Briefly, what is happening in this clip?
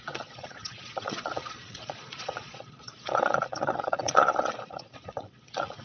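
A fine-mesh fish-cage net hauled by hand up over a boat's side.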